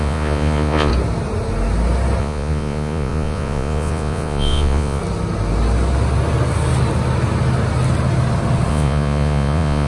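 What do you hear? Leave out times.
Hitachi hydraulic excavator's diesel engine running steadily under load as it digs soil, with a few brief clanks.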